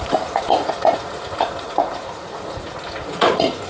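Wooden spatula knocking and scraping against a stainless steel kadai while stirring a thick mashed potato and tomato mixture into fried onions, over a faint sizzle of frying. Irregular knocks through the first two seconds, a short pause, then a few more about three and a half seconds in.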